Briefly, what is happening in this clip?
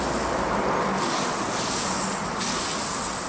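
Butter sizzling steadily on a hot flat-top griddle as a block of butter is rubbed across it and slices of white bread are laid in it.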